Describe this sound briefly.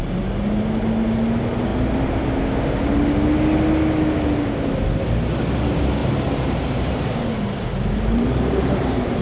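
Road traffic heard while stopped in a city lane: a steady rumble of engines.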